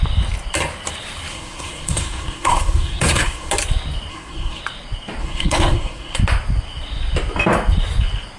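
Pink plastic spoon stirring raw small fish in an aluminium pot, with irregular knocks and clicks as it strikes the pot's side, over low rustling of the handling.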